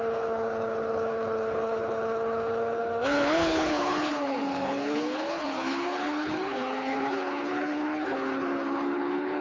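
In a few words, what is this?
motorcycle engine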